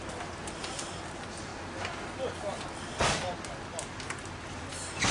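A building fire burning: a steady rush with scattered crackles and pops, broken by two loud noisy bursts about three and five seconds in, with voices faint underneath.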